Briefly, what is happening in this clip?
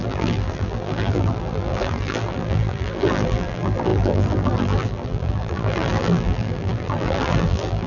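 Wind buffeting the microphone over water slapping and splashing against a small boat's hull in a light swell.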